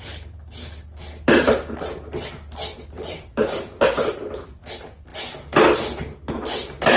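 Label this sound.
hand tools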